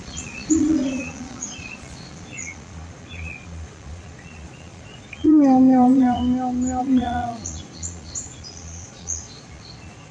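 Small birds chirping on and off throughout, with a man humming: a short 'mm' about half a second in and a longer held, slightly falling 'mmm' of about two seconds near the middle.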